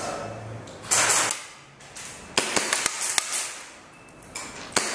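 Sharp, irregular clicks and knocks. A brief hiss comes about a second in, and a quick cluster of several clicks comes about two and a half to three and a half seconds in.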